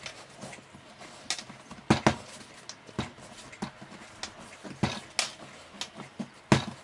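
Hands kneading and patting a ball of egg dough on a countertop: irregular soft slaps and knocks of palms on dough and counter.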